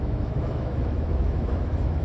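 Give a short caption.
Scania N94UD double-decker bus heard from inside the lower deck while it drives: the engine's low rumble swells and falls repeatedly as the bus pulls and changes gear, with rising and falling whines over it.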